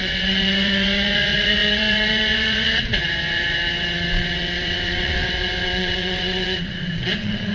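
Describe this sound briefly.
Spec Racer Ford's four-cylinder engine at racing speed, heard from the open cockpit. It pulls steadily up through the revs.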